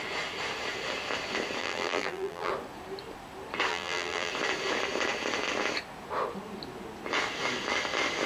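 Three draws on an e-cigarette's sub-ohm tank, each about two seconds long: air hissing through the tank's airflow with a crackle and a faint whistle, with short pauses between draws.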